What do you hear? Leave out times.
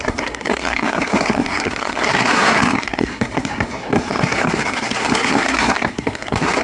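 Bright Star 'Hermes' 196-shot compound firework cake firing continuously: a dense, unbroken run of shots and aerial bursts, with long stretches of crackling.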